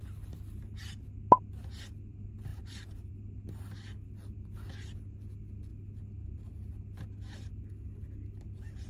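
Black plastic spoon stirring thin egg-drop broth in a paper bowl: a series of short liquid swishes and plops, with one sharp click about a second in. A steady low hum runs underneath.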